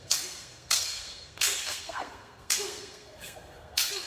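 Sabre and sword blades clashing in sparring: a quick series of sharp strikes, roughly one a second with a few lighter taps between, each ringing briefly as it dies away.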